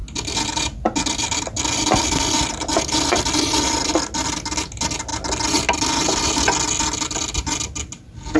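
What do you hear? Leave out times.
A small ball rolling and rattling across the wooden board of a BRIO labyrinth game, with many sharp clicks as it knocks against the wooden rails while the board is tilted. A faint steady hum sits underneath.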